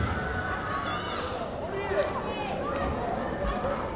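Kendo bout in a gymnasium: a sharp clack of bamboo shinai at the start, then players' high drawn-out kiai shouts, with a few lighter clicks, echoing in the hall.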